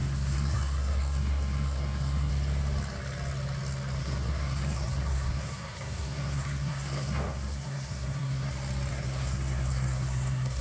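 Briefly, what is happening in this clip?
Antique farm tractor's engine running at a steady pitch under load as it pulls a weight-transfer sled down the track.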